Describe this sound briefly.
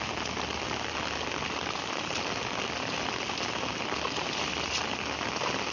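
Heavy rain falling steadily on flooded paddy fields: a dense, even hiss of drops hitting standing water.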